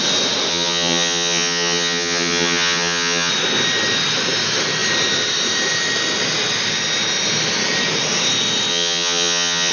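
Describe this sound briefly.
Dyson Supersonic hair dryer running steadily.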